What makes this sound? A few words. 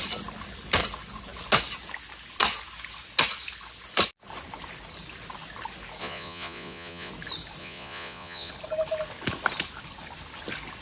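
knocks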